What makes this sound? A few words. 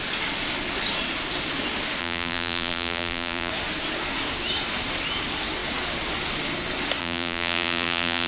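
toy drill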